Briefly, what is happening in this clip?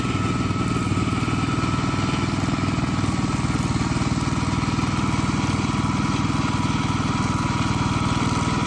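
Circa-1970 Gravely walk-behind tractor running with its brush hog attachment, the engine pulling steadily while the stacked rotary blades cut brush.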